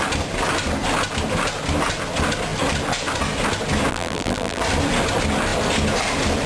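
Large antique stationary gas engine running, its big flywheel turning, with a steady rhythm of knocking exhaust beats over a low rumble.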